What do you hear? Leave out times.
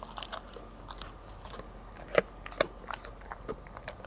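Golden retriever chewing a pig ear: irregular sharp crunches and cracks as its teeth work through the dried ear.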